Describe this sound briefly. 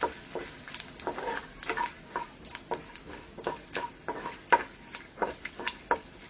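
Hot oil sizzling in a kadai with cumin, mustard seeds and curry leaves frying for a tadka, with frequent sharp crackles and clicks as a metal slotted spoon stirs through the pan.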